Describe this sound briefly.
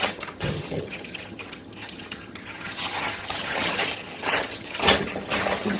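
Plastic hardware packaging crinkling and rustling as it is handled, in irregular bursts with a few sharper crackles.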